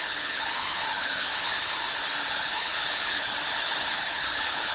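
FPV quadcopter's brushless motors and propellers running with a steady high whine over a loud hiss, the pitch wavering and dipping slightly as the throttle changes.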